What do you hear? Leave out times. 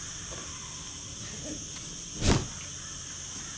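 Footfalls of a player's run-up and jump on an outdoor hard court.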